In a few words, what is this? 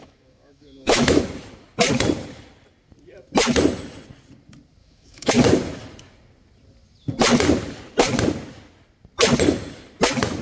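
rifle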